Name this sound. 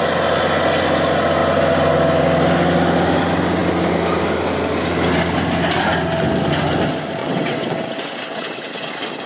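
tractor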